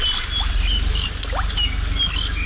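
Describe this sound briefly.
Fish splashing and slurping at the surface of a pond as they take thrown food. There are many small plops.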